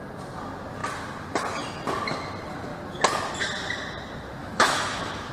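Badminton rackets striking a shuttlecock in a rally, five sharp cracks about half a second to a second and a half apart, the loudest two near the middle and near the end, ringing briefly in a large hall. Short squeaks of court shoes on the mat come between the hits.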